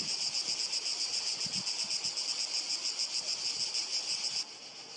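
Chorus of cicadas singing in pine trees: a loud, continuous high buzz with a fast pulse in it, which drops sharply in level near the end.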